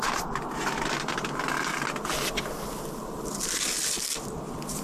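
Ice and frost being crunched and scraped. It is a dense, irregular run of crackles, with a brighter, harsher patch about three and a half to four seconds in.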